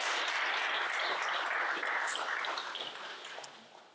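An audience applauding, loudest at first and dying away over about three seconds.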